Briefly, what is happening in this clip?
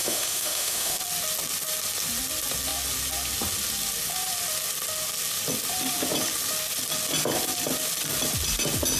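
Chopped onion and garlic sizzling in hot oil in a stainless steel pot, a steady frying hiss.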